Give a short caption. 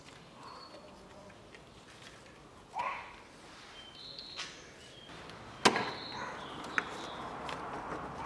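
Metal hand tools clicking and knocking against engine timing-belt parts.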